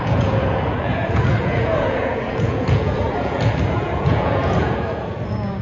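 Basketballs bouncing on a gym floor in repeated thuds, with people talking in the hall.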